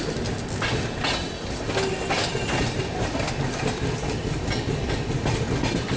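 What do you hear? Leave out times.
Indian Railways passenger coach rolling along the track, heard from its open doorway: a steady rumble of the running gear with the wheels clacking over rail joints and points.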